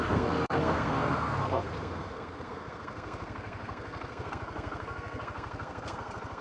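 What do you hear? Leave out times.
Honda CB125F's air-cooled single-cylinder engine pulling up through the gears to about 30 mph, with wind rush on the microphone.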